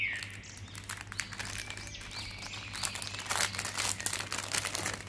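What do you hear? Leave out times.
Small birds chirping and twittering almost without pause over a steady low hum.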